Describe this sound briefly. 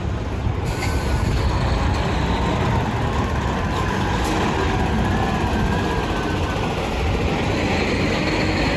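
Heavy diesel semi-trailer trucks driving past close by, one after another: engine rumble and tyre noise.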